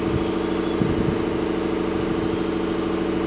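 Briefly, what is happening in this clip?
A steady, unchanging hum in the room.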